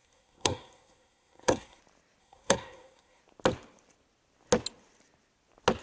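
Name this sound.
axe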